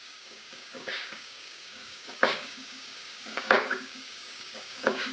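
A knife striking a wooden cutting board about five times in separate cuts, chopping smoked bacon into strips, over a steady sizzle of onions frying in a pan.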